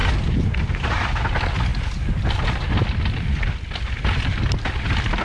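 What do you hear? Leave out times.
Wind buffeting a helmet-mounted camera's microphone, mixed with the rumble and rattle of a mountain bike rolling down a rough dirt and rock trail, with many small knocks as it goes over stones and roots.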